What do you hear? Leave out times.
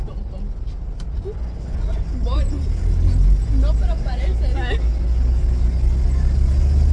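Steady low rumble of a moving bus, engine and road noise heard from inside the passenger cabin, with passengers chatting and laughing over it.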